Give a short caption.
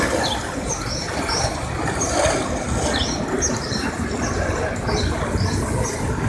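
Outdoor city ambience: small birds chirping often, over a low steady rumble.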